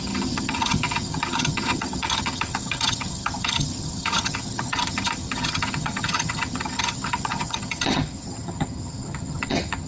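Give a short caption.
Hand ratchet clicking in short runs as a stubborn, crud-covered spark plug is slowly backed out.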